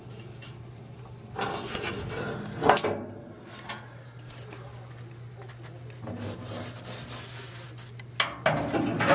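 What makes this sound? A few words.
scraping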